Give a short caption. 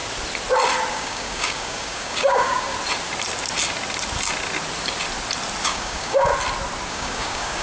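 A dog barking repeatedly: three clusters of two or three quick barks.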